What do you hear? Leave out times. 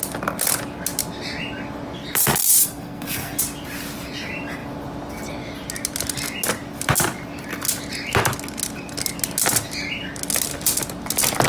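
Small magnetic balls clicking as they snap together and are set down in a cardboard box lid: irregular sharp clicks, with a couple of brief rattling bursts.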